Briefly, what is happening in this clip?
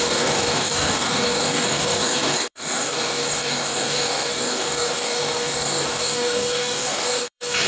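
Steady mechanical hum and hiss with one held mid-pitched tone, like room ventilation or machine noise.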